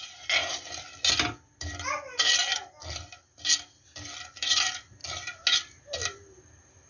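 Metal spoon stirring sugar and water in a stainless steel pot, scraping across the bottom in quick strokes, about two a second, as the sugar is dissolved for syrup. The stirring stops about six seconds in, and a sharp click comes near the end.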